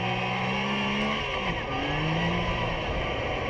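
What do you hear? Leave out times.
Yamaha YXZ1000R's three-cylinder engine running hard under load.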